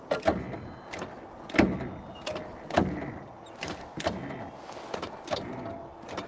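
Sharp, irregular metallic clicks and knocks, about a dozen over several seconds, some ringing briefly, from the old dozer just after its starting battery has proved dead.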